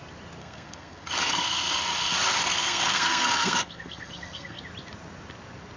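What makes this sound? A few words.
cordless drill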